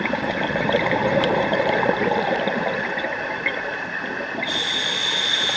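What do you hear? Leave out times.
A scuba diver's breathing heard underwater.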